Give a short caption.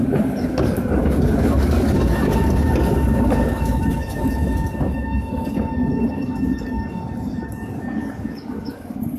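Two-car Tatra T3-type tram set rolling through the curves of a tram junction.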